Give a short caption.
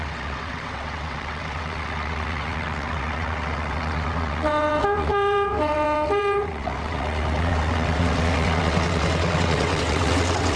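A Hymek diesel-hydraulic locomotive with a Maybach MD870 V16 engine works hard as it pulls a passenger train away, its deep engine note building as it approaches.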